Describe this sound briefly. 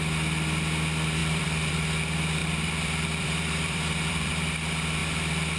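Cessna 172's engine and propeller droning steadily in cruise flight, heard from out on the wing with a constant rush of air.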